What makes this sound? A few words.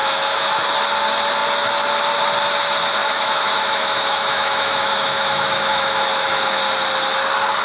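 angle grinder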